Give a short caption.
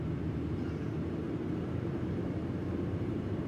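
Scania K380 bus's rear-mounted DC12 06 inline-six diesel engine running steadily, a deep rumble whose note shifts slightly now and then.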